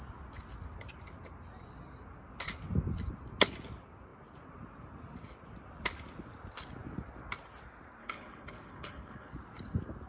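Exhibition drill rifle being spun, tossed and caught: a scattered series of sharp slaps and clicks of hands striking the rifle, with two loud cracks about two and a half and three and a half seconds in, and a few dull thuds.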